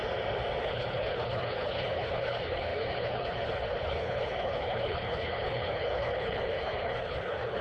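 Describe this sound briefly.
Steady FM static hiss from a Realistic PRO-43 handheld scanner's speaker, the receiver tuned 20 kHz off the ISS SSTV downlink, so no picture tones come through.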